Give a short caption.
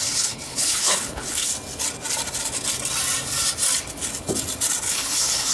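Repeated scraping and rubbing of metal, typical of an aluminium pizza peel or pan being worked, with a few sharp clicks.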